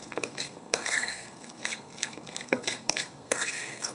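Fork stirring and mashing egg salad in a metal mixing bowl: scraping, with several sharp clinks of the fork against the bowl.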